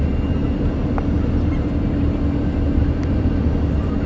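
Steady drone of an airliner heard inside the passenger cabin: engine and airflow noise with a low rumble and a constant hum.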